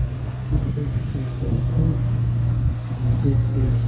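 Steady low drone of a river paddle boat's engine running under way, with a person's voice speaking quietly over it in short patches.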